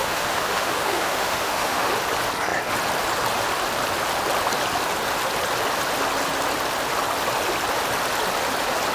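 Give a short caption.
Flowing stream water rushing steadily over shallows.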